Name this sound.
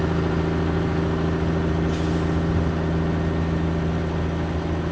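diesel engine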